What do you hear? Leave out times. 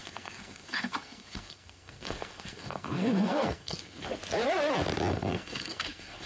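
Zipper of a padded guitar gig bag being pulled closed in several short runs, each a rasp whose pitch glides as the slider moves.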